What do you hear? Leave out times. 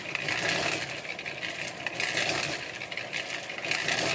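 Small electric cement mixer running.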